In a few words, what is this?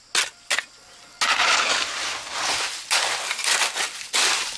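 shovel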